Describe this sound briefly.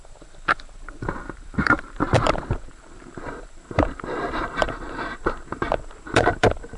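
Water noise heard through a camera held under water: irregular sharp knocks and thumps, about eight of them.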